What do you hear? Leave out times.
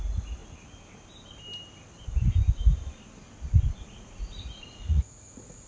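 Outdoor woodland ambience: small birds chirping and twittering over a steady high-pitched insect drone.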